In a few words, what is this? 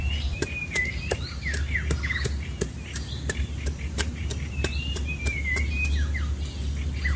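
digging bar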